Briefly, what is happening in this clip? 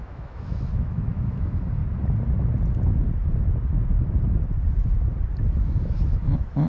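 Wind buffeting the microphone.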